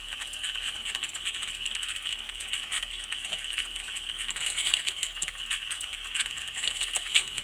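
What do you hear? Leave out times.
Plastic exercise wheel spinning under a running Highland streaked tenrec: a continuous whir with a dense, quick patter of small feet and light rattling.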